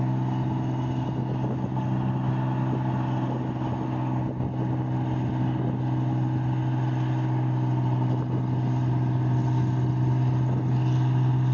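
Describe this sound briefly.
New Holland 8060 combine harvester's diesel engine running steadily under load with a low, even exhaust note as the machine harvests rice.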